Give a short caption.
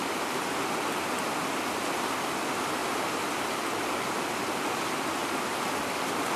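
Steady rushing of whitewater river rapids pouring over rocks.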